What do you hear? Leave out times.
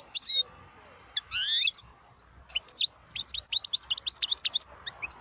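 European goldfinch singing.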